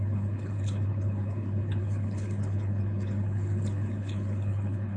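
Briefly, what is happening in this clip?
Close-up eating sounds: chewing and small mouth clicks.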